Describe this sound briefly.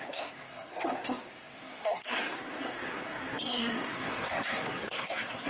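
Steel spoon scraping and tapping against a pan and a steel mixer jar while fried masala is spooned out. The clinks and knocks come irregularly, some briefly ringing.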